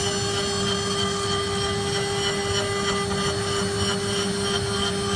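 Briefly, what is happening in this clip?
CNC router spindle running as its bit carves a wooden cylinder turning on the rotary axis.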